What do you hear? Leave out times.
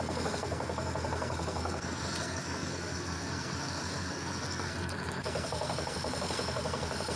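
A workshop machine running steadily with a strong low hum. Its higher sound changes a few times along the way.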